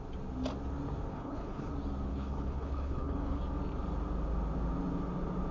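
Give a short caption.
Kei van on the move.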